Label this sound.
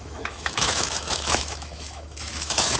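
dog eating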